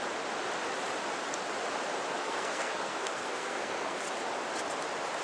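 Steady, even wash of sea surf on a sandy beach.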